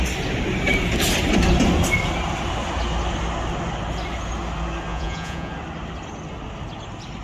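Road traffic with a truck's engine running as it passes, loudest about one and a half seconds in, then slowly fading.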